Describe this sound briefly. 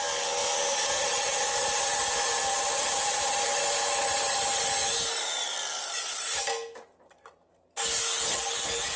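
Angle grinder with a cutoff wheel cutting into the cast aluminium case of a Mazda Miata transmission: a steady high whine over a loud grinding hiss.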